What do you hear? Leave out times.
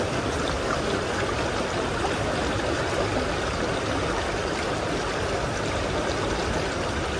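Shallow mountain stream running steadily over a pebble and gravel bed, a constant rush of flowing water.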